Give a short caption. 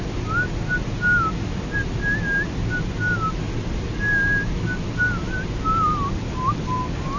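Whistling: a long, tune-like run of short notes that slide up and down.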